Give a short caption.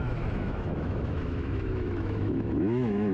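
2018 Yamaha YZ125's single-cylinder two-stroke engine at race throttle. Its pitch climbs and drops again and again as it is revved out, shifted and rolled on and off the throttle around the track.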